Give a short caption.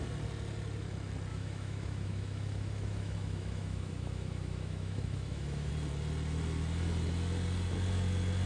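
Small motorcycle engine running along the road.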